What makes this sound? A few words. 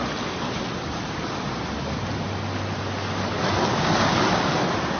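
ocean waves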